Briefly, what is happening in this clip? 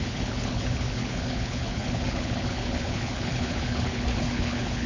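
Steady mechanical hum with a hiss and a constant low tone running through it, unchanging and with no separate knocks or clicks.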